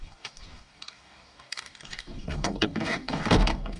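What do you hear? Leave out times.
Spinning reel being cranked, its gears ratcheting and whirring as line is wound in.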